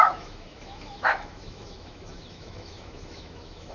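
A dog barking twice, short barks about a second apart, over a faint steady background.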